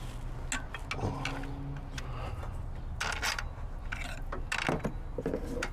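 Scattered metallic clicks and clinks of bolts and tools as the alternator's mounting bolts are set in place and started by hand, over a steady low hum.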